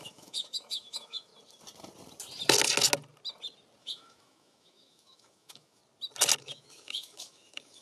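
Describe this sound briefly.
Small songbirds at a feeder chirping faintly, with several brief louder fluttering flurries, five in all.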